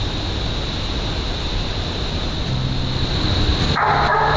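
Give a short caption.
Mountain cur barking treed.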